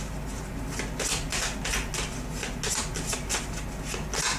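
A deck of fortune-telling cards being shuffled by hand: a quick, irregular run of card flicks and riffles, with a sharper slap near the end.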